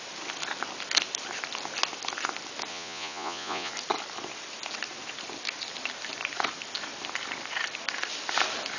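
Maine coon cat chewing a mouse: irregular clicks and crunches of its teeth working through the prey, with one sharper click late on.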